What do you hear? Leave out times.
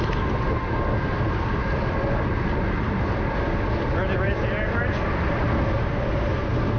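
Wind rushing over an action camera's microphone while cycling along a road.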